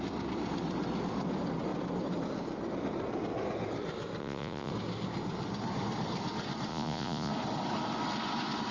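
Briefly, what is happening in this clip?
Two ALCO diesel locomotives, a WDM-3A and a WDM-3D, working in multiple at the head of a freight train: their 16-cylinder ALCO 251 engines chug under heavy load as they are notched up and accelerate.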